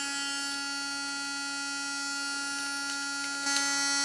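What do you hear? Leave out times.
Eurorack bitcrusher module's output: a sine wave with its bits swapped, a steady buzzy tone full of harsh overtones.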